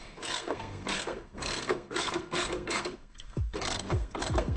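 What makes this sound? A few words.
ratchet wrench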